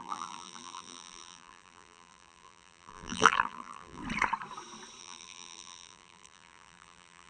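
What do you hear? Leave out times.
Scuba diver breathing through a regulator underwater.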